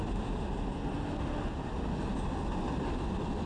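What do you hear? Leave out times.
Empty open-top hopper cars of a freight rock train rolling steadily past below: a continuous rumble of wheels on rail, with a few faint clanks. Wind buffets the microphone.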